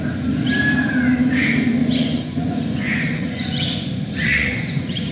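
Birds chirping, a string of short calls one after another, over a low steady hum.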